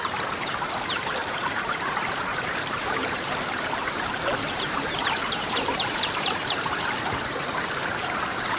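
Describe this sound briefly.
A stream running steadily, heard quietly, with bird calls over it: a rapid high trill that comes back several times and faint short chirps.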